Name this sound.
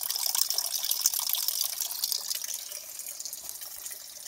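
pouring water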